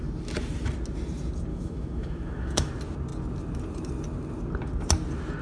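Hard plastic parts of a small transforming robot action figure clicking as panels are folded into place by hand: a few short, sharp clicks, the clearest about two and a half seconds in and another near the end.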